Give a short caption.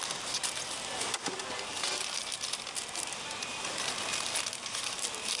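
Thin clear plastic bag crinkling and rustling as handfuls of sliced green mango are stuffed into it, with many small sharp crackles.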